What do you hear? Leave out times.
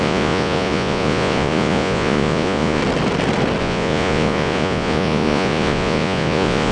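Motorcycle cruising at a steady speed: an even rush of wind and road noise that holds level throughout.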